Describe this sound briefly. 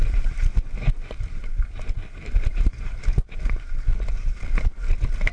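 Specialized Enduro Comp 29 mountain bike riding fast down a dirt trail: a constant low rumble of tyres and wind buffeting, with frequent knocks and rattles as the bike and camera mount jolt over roots and rough ground.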